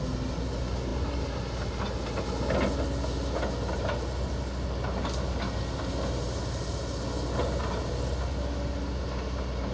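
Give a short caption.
Kobelco SK200-10 excavator's diesel engine running steadily at moderate throttle while it works.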